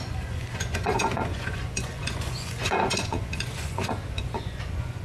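Light, scattered taps and clicks of hot corn-masa sopes being pinched into shape and set down on a ceramic plate, the loudest knock about two and a half seconds in, over a low steady hum.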